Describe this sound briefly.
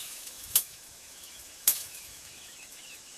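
Dry twigs and leaf litter rustling and snapping as they are gathered and broken by hand, with sharp cracks at scattered moments over a steady high hiss.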